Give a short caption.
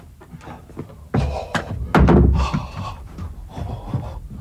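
A few knocks and thuds.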